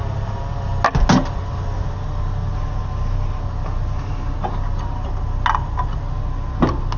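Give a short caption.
Small pieces of scrap being handled and sorted by hand.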